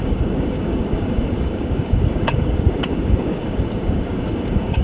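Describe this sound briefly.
A hand moving raw potato sticks: faint scattered clicks and taps over a low steady rumble.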